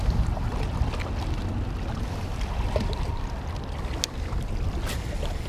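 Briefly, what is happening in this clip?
Wind buffeting the microphone in a steady low rumble, with small waves lapping against the rocky shore.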